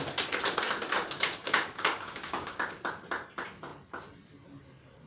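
A small audience clapping by hand, a round of applause that thins out to a few last claps and stops about four seconds in.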